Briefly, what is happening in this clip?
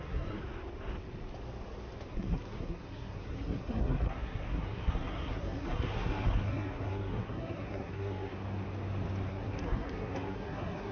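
Wind buffeting the microphone of a camera on a moving bicycle, a gusty low rumble that swells now and then, over road traffic noise.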